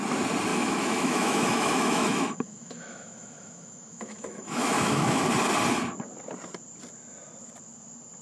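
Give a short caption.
A person blowing hard on glowing charcoal embers to fan them into flame.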